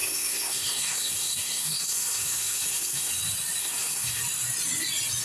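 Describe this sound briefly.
Brazing torch flame hissing steadily.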